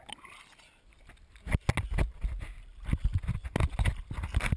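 Pool water splashing and slapping against a hand-held waterproof camera as it breaks the surface. It is quiet and muffled at first, then from about a second in comes a rapid, irregular run of sharp splashes and knocks.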